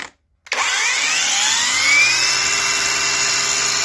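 Angle grinder: a short burst cuts off just after the start, then about a second in the grinder is switched on, its whine rising as the disc spins up and then holding steady at full speed.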